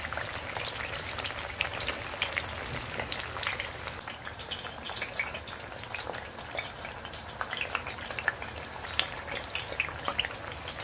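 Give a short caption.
Eggplant slices frying in hot oil in a pan.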